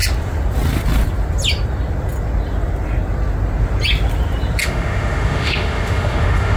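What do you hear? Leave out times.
Garden birds at a suet feeder: short high chirps scattered throughout.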